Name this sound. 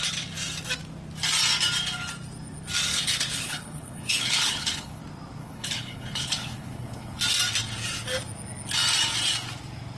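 tree climbing device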